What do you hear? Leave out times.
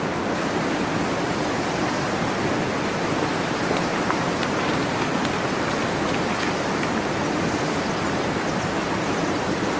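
River water rushing steadily, an even wash of noise from fast-flowing water.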